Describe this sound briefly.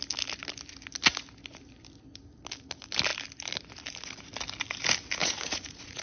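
Shiny foil trading-card pack wrappers crinkling and tearing as the packs are handled and ripped open.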